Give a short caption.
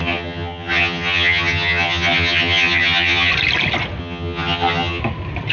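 Wire whisk beating yogurt in a plastic bowl: a wet swishing in two stretches.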